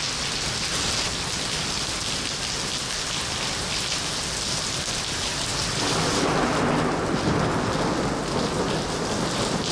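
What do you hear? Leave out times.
Heavy rain pouring steadily onto wet pavement during a thunderstorm.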